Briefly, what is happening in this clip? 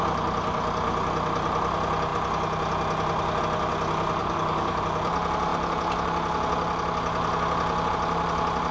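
County tractor's diesel engine running steadily under load while pulling a plough, heard from inside the cab.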